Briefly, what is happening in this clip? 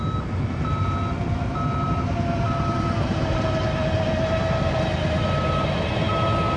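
Diesel engines of SHANTUI crawler bulldozers running and changing pitch under load as they push dirt.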